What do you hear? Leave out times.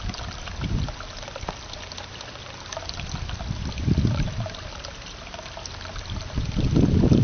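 Water running steadily into a small backyard pond tub, a continuous pouring trickle. Occasional low rumbles rise over it.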